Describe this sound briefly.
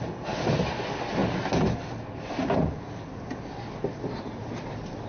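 Corrugated cardboard shipping carton being pulled open.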